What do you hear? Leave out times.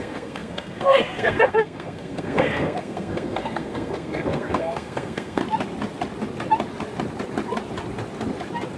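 Pedal boat being pedalled: a continuous rattle of the pedal drive and paddle wheel, with many small clicks, as the paddles churn the water.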